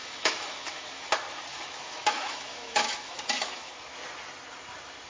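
Steel spoon clinking and scraping against the kadhai and plate about five times as mashed brinjal is pushed into the pan, over a steady low sizzle of the tomato and potato mixture frying in oil.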